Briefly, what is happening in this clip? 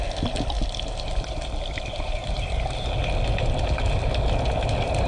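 Underwater sound through a camera housing: scuba divers' exhaled bubbles over a steady low rumble of the water.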